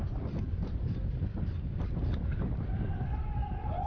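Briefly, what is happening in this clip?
Wind rushing over the microphone of a bicycle descending at speed.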